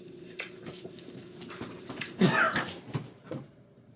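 Women letting out a loud, high-pitched squeal of laughter about two and a half seconds in. Before it come a faint steady hum and scattered clicks and rustles.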